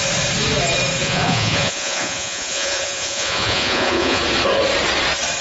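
Stick arc welding on steel bar: a steady hiss from the welding arc, which shifts abruptly about one and a half seconds in.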